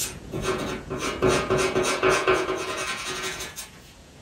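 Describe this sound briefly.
Blue pastel pencil rubbing and scratching across Pastelmat pastel paper in short, repeated hair strokes.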